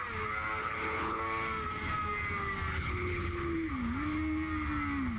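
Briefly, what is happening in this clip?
Yamaha YZF-R6 sportbike's inline-four engine heard onboard, its revs rising and falling through the gears.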